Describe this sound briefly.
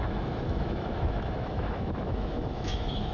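Motorcycle riding along a road: steady wind rush on the microphone with the engine running underneath.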